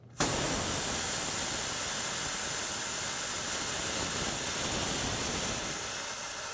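Air Venturi 4,500 psi high-pressure air compressor's bleed valve opened, venting compressed air in a loud hiss that starts suddenly about half a second in and slowly tapers off near the end. It is blowing out the moisture and oil that collected in the system during the fill.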